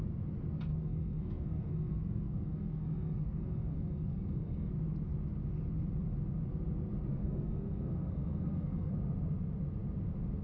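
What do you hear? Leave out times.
Airbus A320 cabin noise while taxiing: a steady low drone from the jet engines at idle and the cabin air.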